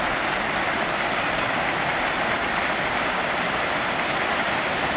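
Ornamental fountain splashing steadily, its rings of arching water jets falling into the pool below.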